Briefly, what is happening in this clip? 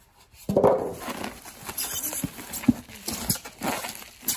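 Bubble wrap and plastic packing crinkling and rustling as hands dig through a styrofoam cooler box, in irregular crackles.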